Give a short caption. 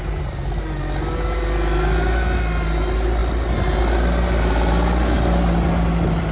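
Huddig 1260 B backhoe loader's diesel engine running as the machine drives, its note changing with the throttle and growing louder as it comes close.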